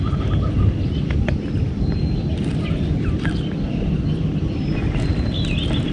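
Outdoor ambience: a steady low rumble with faint birds chirping over it, including a short trill of quick repeated notes near the start and a wavering call near the end.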